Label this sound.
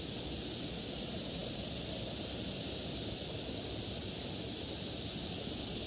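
ambient noise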